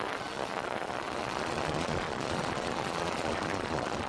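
Stampe SV4B biplane in flight: its de Havilland Gipsy Major four-cylinder inline engine and propeller running steadily, heard from the open cockpit under heavy wind rush on the microphone.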